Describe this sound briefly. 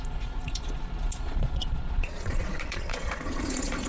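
Water dripping and splashing in a sink basin as raw oysters are lifted out of their salted wash water into a metal strainer.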